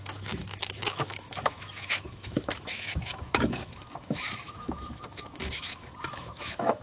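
Metal hand peeler scraping the skin off a green banana in a quick, irregular series of short rasping strokes.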